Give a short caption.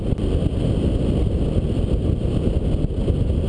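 Wind noise from the airflow over the microphone of a camera mounted on a hang glider in flight: a steady low rumble with no engine note.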